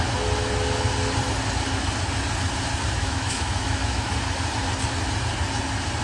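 Steady low engine rumble with a constant hum, holding level rather than fading away. A faint two-note tone sounds briefly about half a second in and lasts about a second.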